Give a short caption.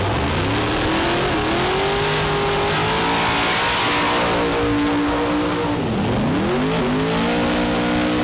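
Drag-racing V8 engines (a Hemi and a nitrous big-block) revving at the starting line: pitch climbs, dips and is held steady at high revs.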